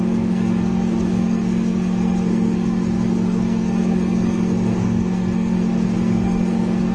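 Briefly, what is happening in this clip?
Gyroplane engine running steadily in level flight, a constant drone with no change in pitch, heard from the cockpit.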